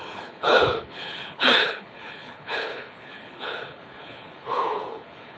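A man panting heavily close to the microphone, one loud breath about every second, out of breath from climbing a steep uphill trail.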